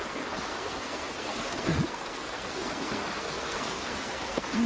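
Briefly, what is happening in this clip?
Steady rush of flowing river water, an even hiss of current over stones.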